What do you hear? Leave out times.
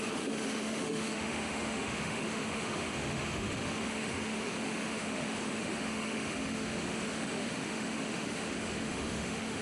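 Aircraft engine noise on the flight line: a steady rush with a low, even hum underneath.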